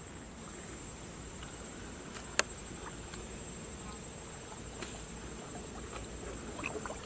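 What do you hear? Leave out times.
Pond ambience over lily-pad-covered water.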